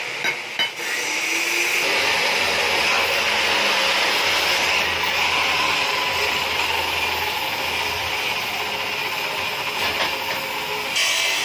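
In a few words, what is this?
welding torch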